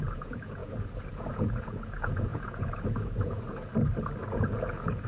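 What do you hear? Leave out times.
Lake chop slapping and splashing against the rotomolded polyethylene hulls of a Hobie Tandem Island trimaran under sail.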